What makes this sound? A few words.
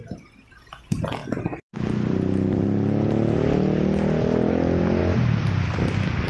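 motorcycle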